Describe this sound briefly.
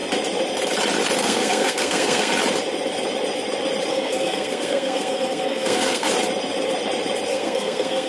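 Old homemade corn sheller.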